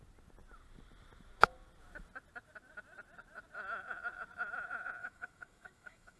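A single sharp click about a second in, then faint chatter and laughter from a small group of people.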